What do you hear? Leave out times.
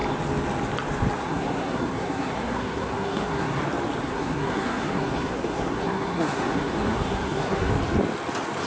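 Chicken pakora pieces deep-frying in hot oil in a large aluminium kadai: a steady bubbling sizzle.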